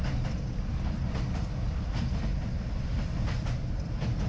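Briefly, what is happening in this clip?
R62A subway car running along the 7 line, heard from inside the front of the car: a steady low rumble of the train under way.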